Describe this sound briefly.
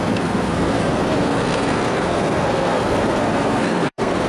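Steady engine drone at a rescue site, with a low hum throughout.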